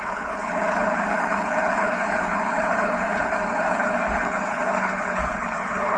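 Diesel engine sound from the YouChoos sound decoder in a Heljan GWR AEC railcar model, running steadily as the model moves slowly, with a couple of soft low knocks in the second half.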